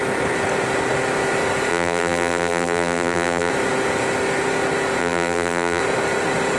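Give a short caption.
Peugeot Jet C-Tech 50cc two-stroke scooter engine running steadily while riding at cruising speed, its pitch drifting only slightly, under a constant rush of wind and road noise.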